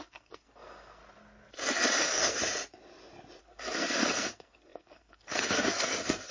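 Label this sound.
noodle slurping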